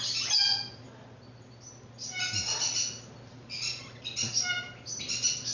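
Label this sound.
parrot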